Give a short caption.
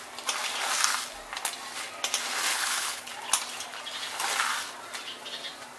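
Fried, puffed edible gum (gond) being crushed between the fingers on a ceramic plate: dry crunching and crackling that swells and fades in repeated handfuls, with a few small sharp clicks.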